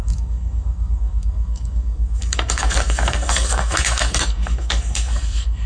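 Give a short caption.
Glossy magazine pages turned, crinkled and smoothed by hand, in several bouts of crackling with short lulls between.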